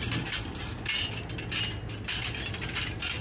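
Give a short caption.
Scrap copper pipe being handled, with irregular metallic clinks and knocks as pieces strike one another. A steady high-pitched whine sits under it.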